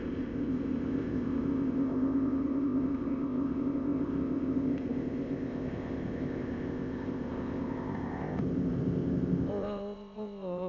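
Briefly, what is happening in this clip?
Kawasaki ZX-25R 250 cc inline-four engine under way at high revs, heard from the rider's seat with wind rush.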